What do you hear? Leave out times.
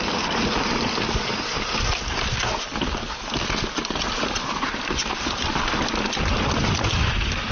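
Mountain bike rolling over rough stone paving: tyres and bike rattling and knocking continuously on the rocks.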